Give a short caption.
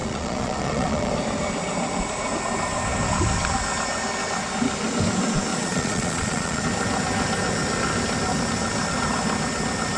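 Homemade chicken plucker running steadily: the electric motor and belt drive turning the drum with its rubber plucking fingers, a constant mechanical whirr and hum.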